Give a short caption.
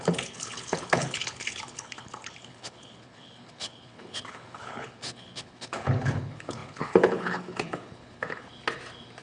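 Old engine coolant being poured out of a motorcycle's plastic coolant reservoir into a drain pan, trickling and dripping. The plastic tank knocks and rattles repeatedly as it is tipped and handled.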